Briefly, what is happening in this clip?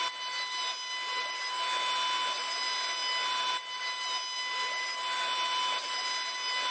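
CNC router spindle driving a 1/2-inch ball nose end mill through a Douglas fir leg blank turning on the rotary axis, on the finishing pass: a steady whine over a rushing cutting noise.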